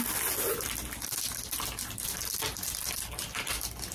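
Small plastic packaging crinkling with scattered light clicks as pins are handled and unwrapped. A brief hummed vocal sound comes right at the start.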